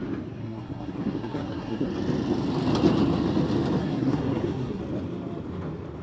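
A motor tricycle's small engine rumbling as it passes close by, growing louder to a peak about two and a half seconds in, then fading.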